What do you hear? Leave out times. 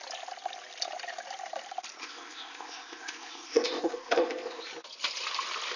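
Medlar juice running and dripping through a cloth strainer bag into a basin, pouring more heavily at times.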